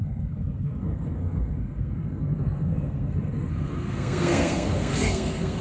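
A car's engine and tyres give a steady low rumble, heard from inside the cabin. About four and a half seconds in, an oncoming jeep passes close by, a brief swell of noise that fades.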